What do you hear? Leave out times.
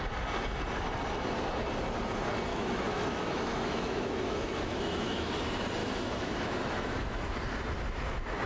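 Airbus A350 airliner's Rolls-Royce Trent XWB turbofan engines running: continuous loud jet noise with a deep rumble.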